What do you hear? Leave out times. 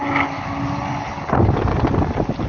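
Hidromek HMK 230LC excavator's diesel engine working under load as the bucket digs into the soil and lifts, with gusts of wind on the microphone.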